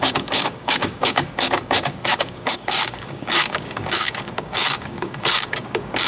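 A hand screwdriver clicking in short ratcheting runs, about two a second, as it tightens the screws holding a steering wheel trim piece.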